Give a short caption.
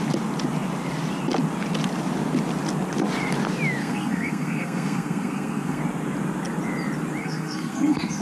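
Small birds chirping.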